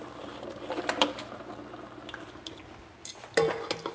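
Kitchen clatter of a metal ladle and a plastic bowl knocking against stockpots as cooked beef tripe and feet are moved from pot to pot, with a few scattered clinks and soft pats.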